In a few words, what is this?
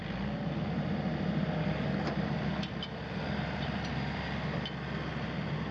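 diesel engine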